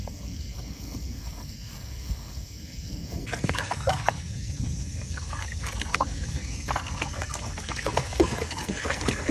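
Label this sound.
water splashing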